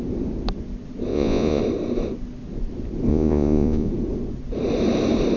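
A person breathing heavily and noisily, three long breaths about a second each.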